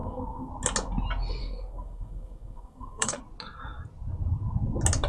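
Four faint computer mouse clicks spread over a few seconds, a second or two apart, over quiet room tone.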